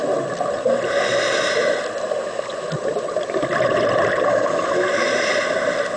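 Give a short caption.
Underwater sound of a scuba diver breathing through a regulator.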